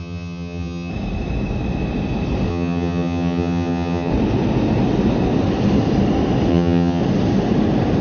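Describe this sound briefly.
R142 subway train pulling out of the station and accelerating away.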